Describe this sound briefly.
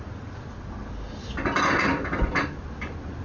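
Dishes and a stainless steel bowl clattering on a table, with several sharp knocks.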